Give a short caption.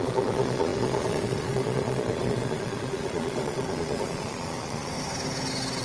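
Atlas 330.1 crane's hydraulic system running as the boom is worked: a steady whine with a fast metallic tak-tak rattle, and a hydraulic hose vibrating. The operator puts this abnormal metallic sound down to the piston-type hydraulic pump, not the relief valve.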